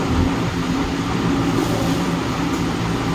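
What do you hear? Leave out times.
Steady low mechanical hum with a few faint light taps.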